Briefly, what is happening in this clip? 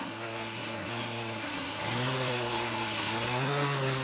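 Land Rover Discovery 1's Rover V8 engine revving up and down as it drives through deep mud and water, with the tyres churning and splashing.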